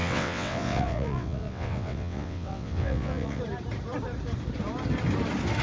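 A motor vehicle running in motion, a steady low rumble, with people's voices talking over it.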